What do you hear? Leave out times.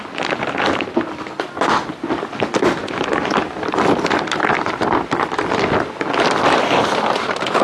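Cardboard box flaps and a plastic wrapping bag being handled as a power amplifier is lifted out of its box and unwrapped: irregular rustling and crinkling with small knocks, and a few footsteps.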